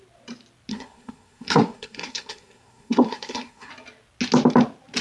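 Miniature pool balls clicking against one another and onto the table as they are being set up: scattered sharp clicks, with a quick run of several near the end.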